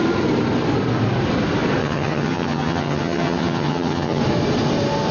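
Large modern farm tractors driving past close by, one after another, their diesel engines running loud and steady.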